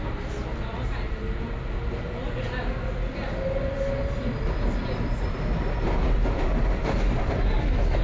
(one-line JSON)
{"title": "Taipei, Taiwan - in the MRT train", "date": "2012-11-03 10:32:00", "latitude": "25.12", "longitude": "121.51", "altitude": "16", "timezone": "Asia/Taipei"}